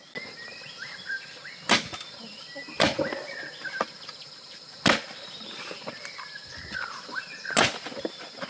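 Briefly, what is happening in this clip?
Hand hoe blade chopping into dry, lumpy clay soil while digging a hole: about seven sharp strikes at uneven intervals.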